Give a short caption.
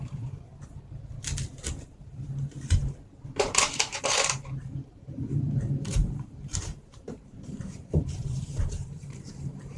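Fresh banana leaves rustling and crinkling as they are handled and wrapped around the sides of a banana-leaf krathong, in several short bursts.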